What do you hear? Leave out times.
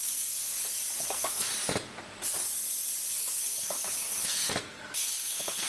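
An automatic tray-forming machine running: a steady hiss with short mechanical clicks and knocks from its moving parts.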